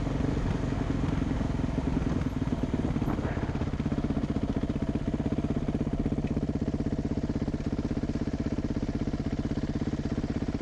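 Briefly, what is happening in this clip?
Dirt bike engine running under way on a gravel road, its note rising and falling with the throttle.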